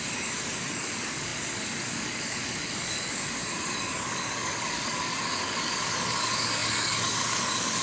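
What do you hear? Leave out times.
Rubber hose production line machinery running: a loud, steady rushing noise.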